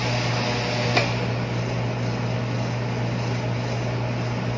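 Electric fan motor running in the hand with its blade spinning fast: a steady electrical hum with the whoosh of the blade. The stuck shaft runs freely now that its bearing has been oiled. A single sharp click sounds about a second in.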